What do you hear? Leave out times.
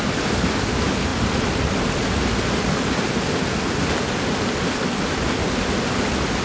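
Water pouring over a small weir and churning into the pool below.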